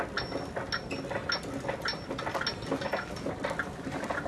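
The gravity generator's wheel and gearing running, ticking regularly about twice a second with a short metallic ring on each click, over a faint low rumble.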